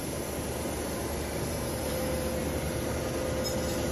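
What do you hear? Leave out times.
Steel pipe-making tube mill line running: electric motors, forming rollers and polishing wheels working the pipe make a steady mechanical drone.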